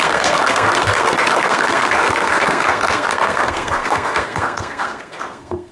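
A room of people applauding, dense clapping that dies away near the end.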